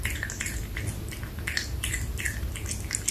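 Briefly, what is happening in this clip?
A tabby cat chewing raw salmon pieces: faint, irregular wet smacks and chewing clicks.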